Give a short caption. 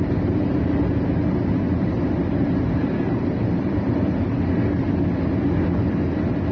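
Steady engine and road noise from a vehicle cruising along a highway, heard from inside the vehicle as an even low rumble.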